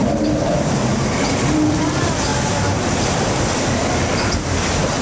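Log flume ride running: a loud, steady rumble and rattle of the ride, heard from inside the log.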